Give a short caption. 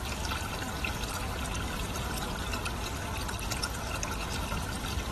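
Thin stream of water from a fountain spout trickling steadily into a trough, faint, with a low steady rumble underneath.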